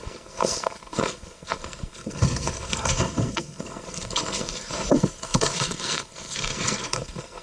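Footsteps in snow and pieces of split maple firewood being handled and set onto a stack, a series of scattered wooden knocks and shuffles, with one sharp knock about four and a half seconds in.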